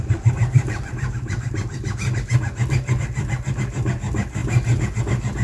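Metal-shoed hand tool pressed and rubbed along the mesh on a screen-printing frame's edge, a continuous rough rubbing and scraping made of many short strokes, with a steady low hum beneath.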